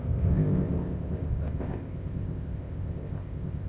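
Running noise of a 521 series electric train heard from inside the passenger car: a steady low rumble of wheels on the rails and the car underway.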